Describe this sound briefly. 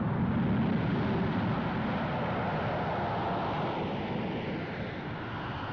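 Jet engines of a B-52 bomber in flight, a steady, continuous rushing noise.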